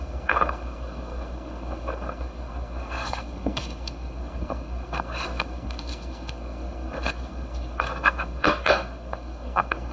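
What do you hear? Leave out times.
Pokémon trading cards being handled one at a time: scattered soft scrapes and rubs of card stock.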